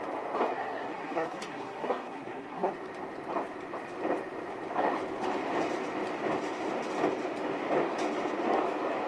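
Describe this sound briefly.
JR West 283 series 'Ocean Arrow' electric express train running at speed, heard from inside the front car: a steady running rumble with a repeated clickety-clack of wheels passing over rail joints.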